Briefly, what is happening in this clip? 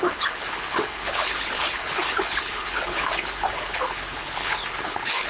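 A flock of domestic chickens clucking softly.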